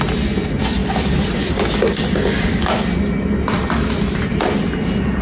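Soft rustling and a few light ticks and taps as a small cardboard gift box is handled and its satin ribbon is untied and slid off.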